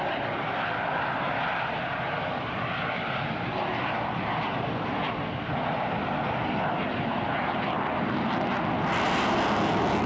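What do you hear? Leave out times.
Two F/A-18C Hornet jets, each with twin General Electric F404 turbofan engines, flying past in formation: a loud, steady jet roar.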